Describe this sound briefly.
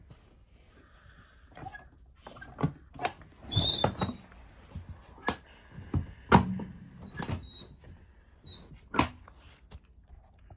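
Clicks, knocks and short squeaks from a first-class train seat's recline mechanism being worked by hand.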